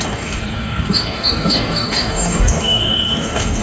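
A bird chirping in the background: a quick run of short high chirps about a second in, then a brief higher note and a short held whistle near the middle, over a low rumble.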